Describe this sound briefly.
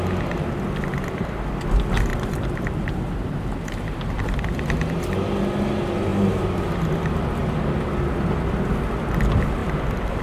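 Car engine and tyre noise heard from inside the cabin while driving, with a few short knocks and rattles from bumps in the road.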